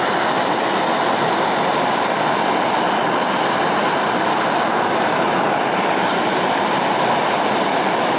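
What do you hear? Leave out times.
Handheld gas torch flame burning with a steady rushing sound, heating an aluminum outboard skeg for brazing while the joint is still too cool for the rod to flow.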